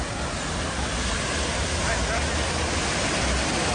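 Ocean surf breaking and washing up a sandy beach, a steady rushing noise, with a low wind rumble on the microphone.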